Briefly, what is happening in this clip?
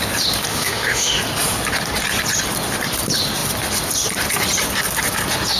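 Welsh terrier and Airedale terrier puppies play-fighting, with dog vocalising and scuffling throughout.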